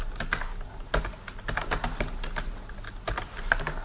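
Computer keyboard being typed on: an irregular run of key clicks as a short name is entered.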